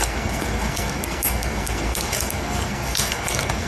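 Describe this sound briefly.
Photocards being handled and slipped into plastic binder sleeves: scattered crinkles, clicks and rustles of card and plastic.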